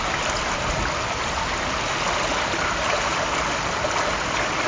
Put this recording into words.
recorded june 23rd, 2008. project: "hasenbrot - a private sound diary"